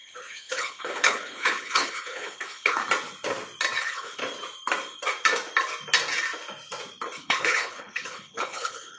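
A steel spoon scraping and knocking against a black metal cooking pot as a ginger, chilli and garlic paste is stirred into the masala. The strokes come a few times a second and stop shortly before the end.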